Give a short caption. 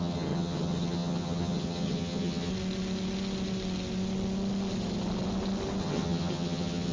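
Brushless motors (Quanum MT 2814 880KV) spinning 10-inch carbon-fibre propellers on a multirotor in flight, a steady, loud hum heard close up through the onboard action camera.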